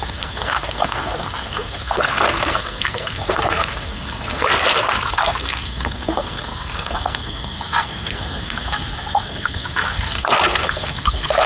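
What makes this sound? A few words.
water splashing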